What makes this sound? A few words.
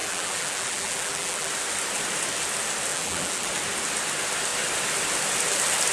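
thunderstorm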